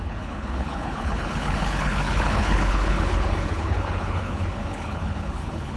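A truck drives past close by, its engine and tyre noise swelling to a peak midway and then fading, with a car following behind it.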